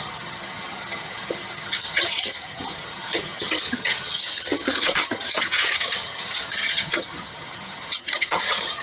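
Stiff plastic toy packaging crackling and crinkling in irregular bursts as it is pried and pulled apart by hand, starting about one and a half seconds in, with a short lull near the end.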